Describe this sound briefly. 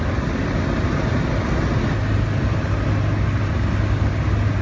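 ICP Savannah VG's engine and propeller droning steadily at approach power, heard inside the cockpit with a wide rush of wind and airflow.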